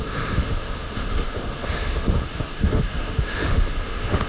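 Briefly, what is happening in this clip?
Sea water rushing past an action camera held just above the surface while a surfboard rides the white water, with wind buffeting the microphone.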